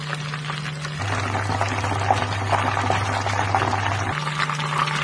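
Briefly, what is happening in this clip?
Flour-dusted chicken pieces deep-frying in hot oil.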